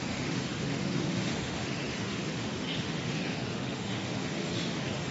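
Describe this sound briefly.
Steady outdoor background noise, a low hum and hiss.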